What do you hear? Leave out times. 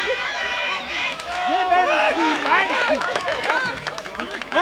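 Men's voices shouting and calling across the pitch, several overlapping, with scattered background talk. A few sharp knocks stand out among them.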